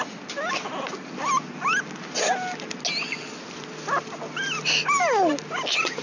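A puppy whimpering and yipping: a string of short, high whines, many sliding in pitch, with a longer one that falls steeply about five seconds in.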